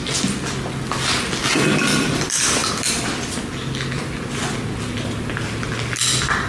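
Footsteps on a floor strewn with rubble: a scuffing crunch about one and a half seconds in, then sharp clinks of hard debris knocking together, twice in the middle and once, loudest, near the end.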